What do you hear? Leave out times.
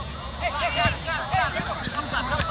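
Players shouting and calling to one another across an outdoor soccer pitch, several voices overlapping. A few sharp knocks of the ball being kicked cut through.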